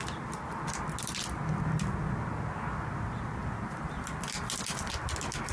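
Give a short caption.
Light crackles and clicks from a paper sachet being handled and tapped as buffer powder is emptied into a plastic bottle of water.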